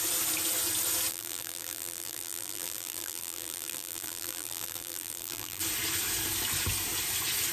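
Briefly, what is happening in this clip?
Kitchen sink faucet running while hands are washed under the stream.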